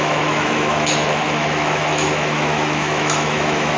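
Steady electrical or machine hum with a constant hiss, and three soft ticks about a second apart.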